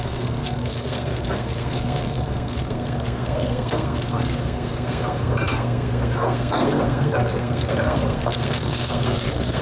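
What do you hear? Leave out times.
Food preparation at a kitchen counter: scattered light clicks and scrapes of utensils and ingredients being handled, over a steady low hum of kitchen equipment and a faint hiss.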